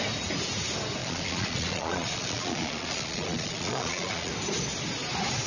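Automatic cartoning machine on a packing line running, a steady mechanical clatter. A high hiss comes back about every second and a half.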